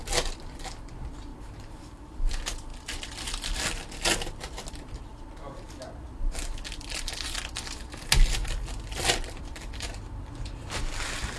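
Foil trading-card pack wrappers being torn open and crinkled, in faint, irregular bursts of rustling with a few sharp crackles.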